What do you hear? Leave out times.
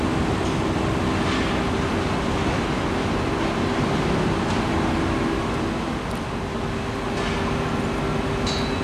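Steady urban traffic and machinery hum: a continuous engine tone under a constant wash of noise, with a few brief hisses along the way.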